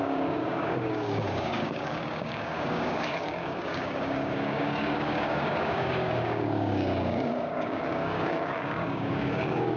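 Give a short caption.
Several NASCAR Euro Series V8 stock cars brake into a chicane and accelerate out one after another. Their engine notes fall and rise again and again, overlapping as one car follows another.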